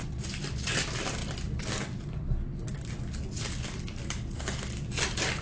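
Crinkling and rustling of trading-card pack wrappers and cards being handled: a string of irregular small crackles and clicks, quieter for a moment partway through.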